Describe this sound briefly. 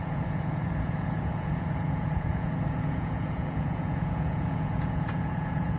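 Truck-mounted concrete boom pump's engine running steadily to raise and unfold the boom, with a steady hum and a higher whine.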